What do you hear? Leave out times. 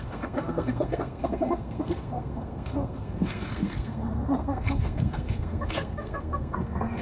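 A flock of backyard chickens clucking as they feed on Swiss chard, short calls repeating throughout.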